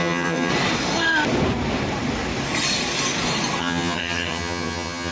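Fireworks display: dense crackle with short whistles gliding up and down in pitch, over the voices of a watching crowd, easing off a little in the second half.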